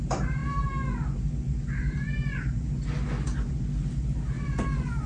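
Domestic cat meowing three times, each call rising then falling in pitch, over a faint steady low hum.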